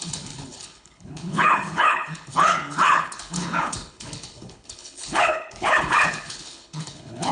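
Two small dogs play-fighting, with sharp barks and yips in a cluster of several about two seconds in, another cluster about six seconds in, and one more near the end.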